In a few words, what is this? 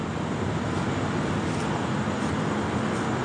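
freight train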